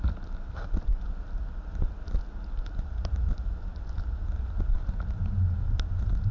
contact mics on a sheet of tiny ice left after flood on a frass
27 February 2019, ~16:00